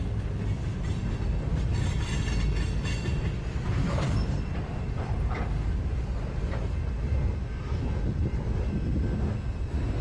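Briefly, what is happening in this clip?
Freight train cars rolling past on jointed track.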